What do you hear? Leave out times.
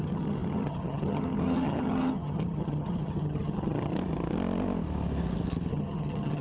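Dirt bike engine running hard, its pitch rising and falling as the throttle opens and closes on a rough singletrack trail.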